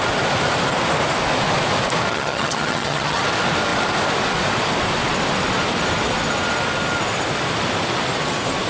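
Steady rushing outdoor background noise, with a faint thin whistling note, each a second or two long, coming and going several times.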